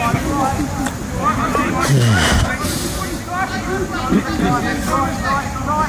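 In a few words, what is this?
sigh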